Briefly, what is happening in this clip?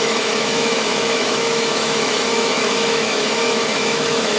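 Belt grinder running while a steel sword blade is ground against the belt on its contact wheel: a steady grinding hiss over a held motor tone, continuous throughout.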